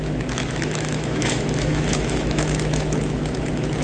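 Clear plastic bag crinkling and rustling in gloved hands as a bacon-wrapped pork tenderloin is slid into it, with many small irregular crackles. A steady low machine hum runs underneath.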